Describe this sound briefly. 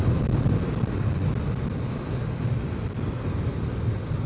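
BMW K1200RS motorcycle at road speed: steady wind rush on the rider's microphone over the inline-four engine's running note.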